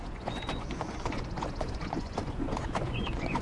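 Horses' hooves clip-clopping at a steady walking pace as they pull a carriage along a road, about three to four hoof strikes a second.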